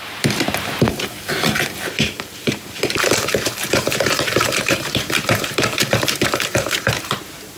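A spoon stirring thick yogurt-and-flour cake batter in a plastic mixing jug: a quick, irregular run of clicks and knocks against the jug's sides that thins out near the end.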